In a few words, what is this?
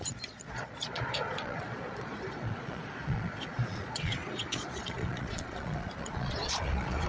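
bicycle brake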